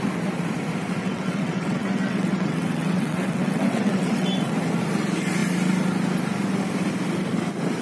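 Motorcycle engines running in slow, congested traffic: a steady engine hum with surrounding road noise.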